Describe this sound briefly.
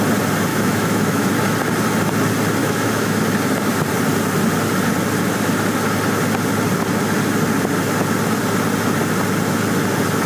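Cessna 150's four-cylinder Continental O-200 engine and propeller running steadily in flight, heard inside the small cabin with airflow noise over the airframe.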